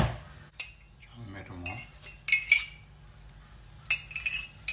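A metal spoon clinking against a glass jar: a few sharp, ringing clinks about two and a half seconds in and a quicker run of them near the end. A dull thump comes near the start.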